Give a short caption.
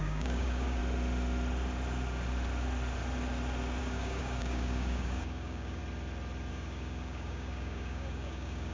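Kubota compact tractor's diesel engine running steadily while its BH77 backhoe is worked, the main boom cylinder failing to pull and not lifting the tractor off the ground.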